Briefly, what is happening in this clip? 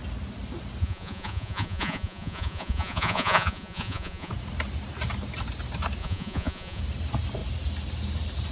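Kittens' claws scratching and ticking on a wicker chair and its shaggy cushion as they scramble and wrestle: faint scattered clicks.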